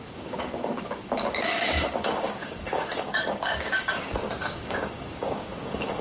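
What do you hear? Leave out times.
Dog nosing and rolling an Omega Paw Tricky Treat Ball, with kibble rattling and clinking inside the ball.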